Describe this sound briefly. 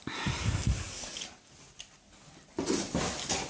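A child eating toast: quiet chewing and mouth sounds.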